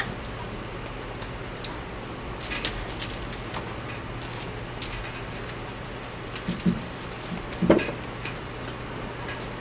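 Kittens playing with a toy dangling on a string over a tile floor: scattered bursts of light clicking and rattling, with a soft thump about seven and a half seconds in.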